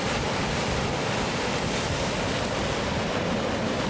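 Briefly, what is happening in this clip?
Sea surf washing and breaking on a rocky shore, a steady rushing noise with wind on the microphone.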